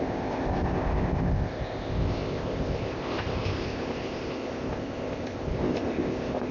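Steady wind noise on the microphone over the wash of waves around a small boat.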